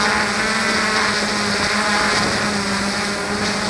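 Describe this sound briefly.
Small electric drone's motors and propellers heard from its onboard camera.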